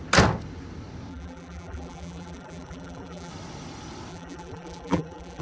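A single loud slam on a pickup truck about half a second in, then two light clicks near the end as the rear crew-cab door is unlatched and swung open, over a steady low rumble.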